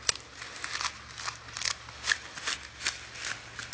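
Dry, irregular clicks and crisp rustles of a bundle of bear grass blades being handled as a rubber band is wound tight around it.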